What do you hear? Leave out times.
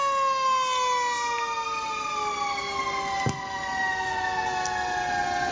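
Sirens of several emergency vehicles (police car, ambulance and fire engine) wailing at once in overlapping rising and falling tones.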